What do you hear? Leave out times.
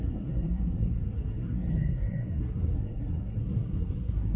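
Airbus A321 takeoff heard from inside the cabin: the jet engines at takeoff thrust over a heavy, steady runway rumble through the airframe.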